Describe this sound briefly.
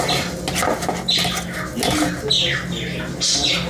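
Metal fork mashing roasted garlic cloves into butter in a plastic bowl: irregular clicks and scrapes of the fork against the bowl.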